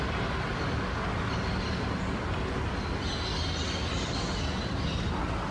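Steady outdoor background noise: a continuous low rumble with a fainter high-pitched hiss or chirping over it that grows a little louder about halfway through.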